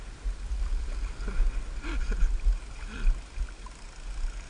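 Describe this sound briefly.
Wind rumbling on the microphone over choppy lake water sloshing around wading legs.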